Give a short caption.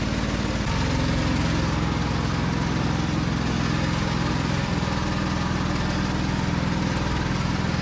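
Homemade karakat's engine running steadily as the vehicle drives through boggy ground, its exhaust going through a Zhiguli car muffler mounted on the front fender.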